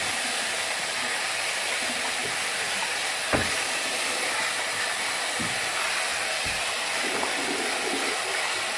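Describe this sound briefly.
Bathroom sink tap running steadily while a face is rinsed by hand.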